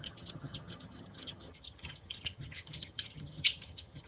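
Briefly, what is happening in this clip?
Spatula stirring and mashing softened butter, sugar, oil and milk in a bowl: faint, irregular squishing and scraping with a few louder knocks against the bowl.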